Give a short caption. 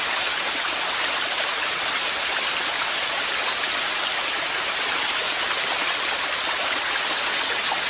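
A small waterfall pouring over a low rock ledge into a stream: a steady rushing and splashing of water, bright and hiss-like with little low rumble.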